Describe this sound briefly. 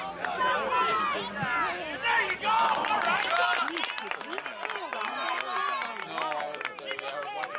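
Several soccer spectators' voices talking and calling out over one another, unclear enough that no words come through, with scattered sharp clicks among them.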